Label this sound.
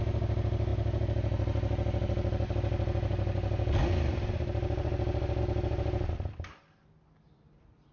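motorcycle exhaust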